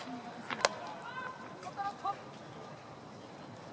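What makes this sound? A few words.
baseball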